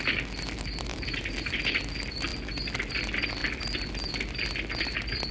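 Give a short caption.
Campfire of twigs and dry grass crackling, with scattered sharp pops, while a cricket chirps in a steady, even rhythm.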